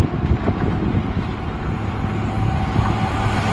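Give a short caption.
A Bakerloo line 1972 Stock train pulling away, its traction motors whining slowly upward in pitch.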